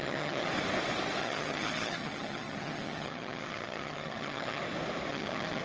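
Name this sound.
lake waves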